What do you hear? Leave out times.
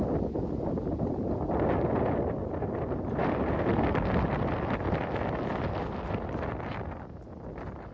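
Wind buffeting the phone's microphone: a loud, gusting rumble that swells and fades over and over.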